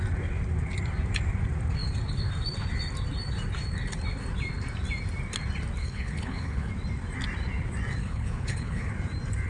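Outdoor ambience with a steady low rumble, a small bird chirping in short high calls for a few seconds starting about two seconds in, and scattered faint clicks and taps of hands mixing and eating food on banana leaves.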